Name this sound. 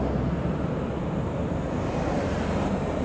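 road traffic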